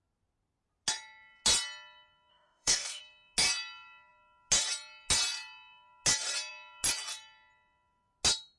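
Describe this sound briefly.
Steel sword blades clashing.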